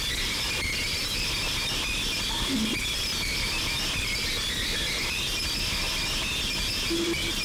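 Steady, shrill noise with a flickering high band, starting suddenly and holding an even level, with no drums or bass notes in it.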